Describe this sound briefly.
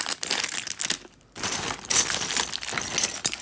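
Plastic bags and cellophane-wrapped party favors crinkling as a hand rummages through a pile of them.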